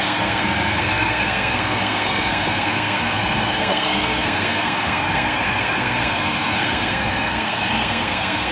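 A 2,000-watt heat gun blowing a steady stream of hot air onto a PVC waterstop joint, melting the plastic so the pieces fuse into one weld.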